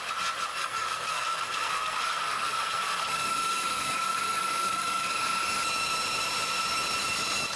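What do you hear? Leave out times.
Bandsaw with a three-quarter-inch blade resawing a zebrawood board on edge.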